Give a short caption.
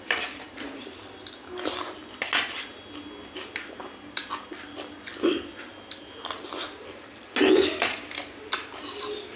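Close-up eating sounds: a metal spoon clinking and scraping in a steel bowl of wet pea curry, between bouts of wet chewing and lip smacking. The sounds come as scattered sharp clicks.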